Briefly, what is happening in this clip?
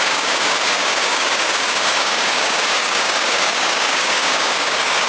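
Shallow rocky mountain river rushing over boulders and small rapids: a steady, even hiss of white water with no change in level.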